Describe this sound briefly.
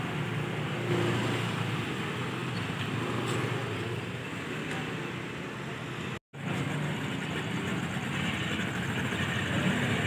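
Street traffic: motorcycle and car engines running and passing at close range.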